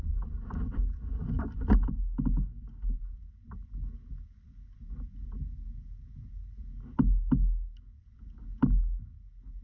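Handling noise in a kayak: a dry bag rustling and irregular clicks and knocks against the hull as a camera is pulled out of the bag. There are three louder thumps in the second half.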